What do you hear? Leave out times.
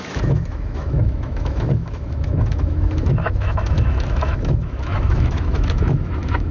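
Rain falling on wet pavement.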